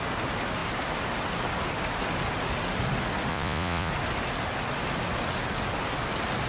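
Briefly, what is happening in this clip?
Steady rain falling, an even hiss with a few faint clicks.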